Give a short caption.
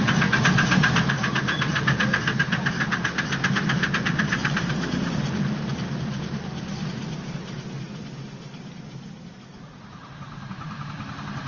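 Miniature ride-on steam train running.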